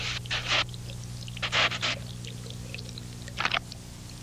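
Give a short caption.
Parchment scroll being written on and handled: faint pen scratching.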